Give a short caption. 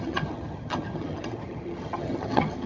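Irregular small metallic clicks and clinks of nuts and bolts being worked loose by hand from a tiller's steel handle bracket.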